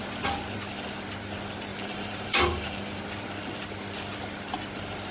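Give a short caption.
A paintbrush knocking against the rim of a metal paint tin: about ten sharp clinks with a short metallic ring, irregularly spaced, over a faint steady hum.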